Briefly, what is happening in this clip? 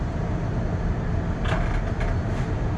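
Steady low rumbling background noise.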